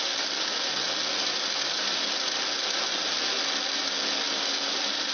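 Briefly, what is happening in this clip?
Milling machine running steadily while its cutter mills a helical groove in a metal workpiece, the table hand-fed so the geared dividing head turns the work. Constant machine hum and whir with a dense cutting hiss and no breaks.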